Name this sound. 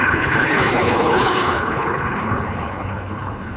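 vehicle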